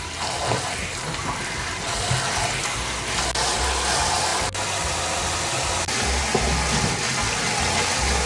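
Kitchen tap running steadily into a colander of mallow leaves in a steel sink, water splashing as hands rub and rinse the leaves to wash out their green juice.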